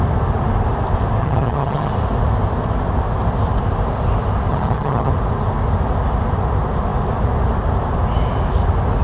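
Steady outdoor background noise with a low rumble, and a few faint, short bird chirps scattered through it.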